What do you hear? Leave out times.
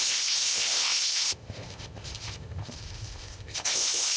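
Gravity-feed paint spray gun hissing in bursts as the trigger is pulled and released.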